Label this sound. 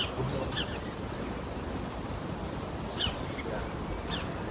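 bird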